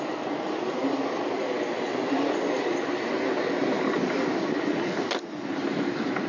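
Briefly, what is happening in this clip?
Segway rolling over a paving-stone promenade: a steady rumble of the tyres on the pavers.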